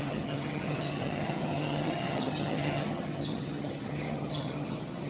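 Outdoor background: a steady low rumble, with a short high chirp about once a second.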